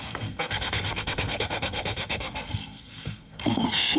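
Felt-tip marker rubbing back and forth on paper as a drawing is coloured in, in quick strokes at about eight a second. After a brief lull the rubbing comes back louder near the end.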